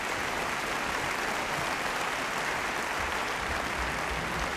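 Large theatre audience applauding steadily: a dense, even clapping.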